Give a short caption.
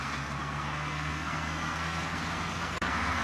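Classic sports cars driving past one after another: engine notes and tyre noise, changing abruptly several times between passes.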